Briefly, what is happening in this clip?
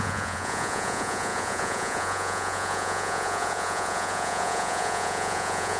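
Antique open touring car's engine running as the car drives up toward and past, growing steadily louder as it approaches.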